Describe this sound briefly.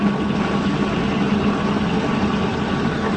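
Spiral dough mixer running steadily, its motor humming with a steady tone as the spiral hook kneads pizza dough.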